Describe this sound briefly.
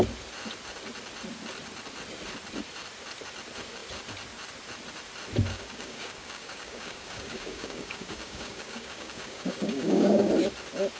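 Three-week-old Eurohound puppies play-wrestling on wood shavings: soft scuffling and a couple of light knocks.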